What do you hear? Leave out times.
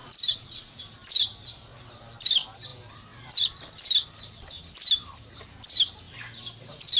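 Kecial (white-eye) calling: rapid, high-pitched notes that sweep sharply downward, often in quick pairs or threes, repeated over and over.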